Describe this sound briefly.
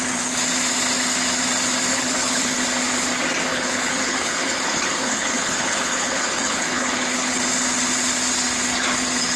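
JCB 220 tracked excavator's diesel engine running steadily as the machine digs soil.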